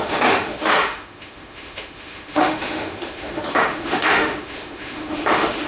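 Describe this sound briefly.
Small steel trap chain clinking and rattling in irregular bursts as it is handled and rubbed with wax, with a couple of brief pauses.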